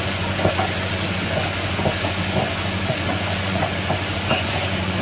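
Chopped onion and garlic sweating in oil in a small saucepan over gentle heat: a soft, steady sizzle, with a wooden spoon scraping and tapping the pan now and then as it stirs. A steady low hum runs underneath.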